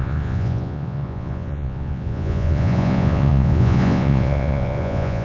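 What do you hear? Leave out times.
Car engines running with a low rumble.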